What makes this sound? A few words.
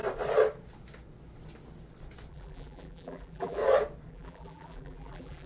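knife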